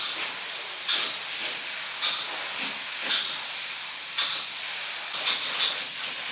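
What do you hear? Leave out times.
Spray foam gun spraying closed-cell polyurethane foam onto a wall.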